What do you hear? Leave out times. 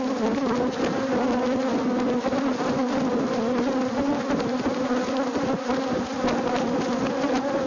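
Loud, steady buzzing of a dense swarm of honey bees flying right around the microphone: a disturbed colony whose nest in a wall cavity has been opened for removal.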